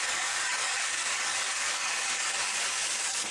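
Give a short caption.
Handheld plasma cutter cutting a long straight line through sheet metal.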